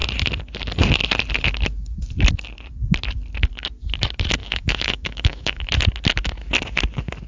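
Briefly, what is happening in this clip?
Cloth rustling and scratching close to the microphone, in irregular bursts with sharp clicks, as a head scarf is arranged by hand.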